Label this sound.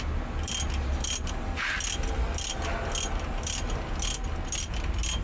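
ratchet wrench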